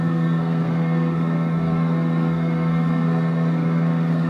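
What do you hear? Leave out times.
Cabin noise of a Boeing 737-800 in flight, heard from a window seat: the CFM56 turbofan engines and the rushing airflow give a loud, steady drone with a strong low hum and several steady higher tones, unchanging throughout.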